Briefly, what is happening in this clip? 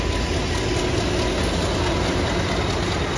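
Charter train hauled by Class 37 and Class 50 diesel locomotives pulling out.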